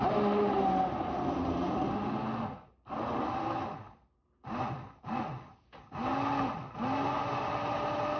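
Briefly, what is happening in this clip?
Electric stick (immersion) hand blender running in about six bursts in a plastic beaker of oats, milk, egg and banana. Each burst spins up and winds down.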